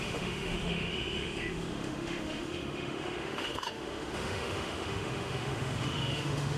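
Steady street traffic noise with motorcycle and car engines running by.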